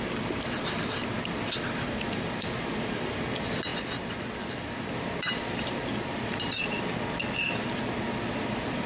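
Metal fork clinking and scraping against a china plate while pancake is cut and picked up: a string of sharp, irregular clinks, several coming close together near the end.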